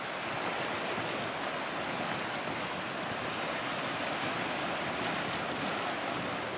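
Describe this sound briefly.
Wind buffeting the microphone over the wash of choppy sea water.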